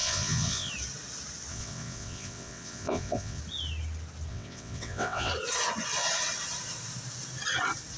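Water poured into a hot clay kadhai of red lentils frying in spiced oil over a wood fire, hissing and sizzling. A couple of sharp clinks come about halfway through.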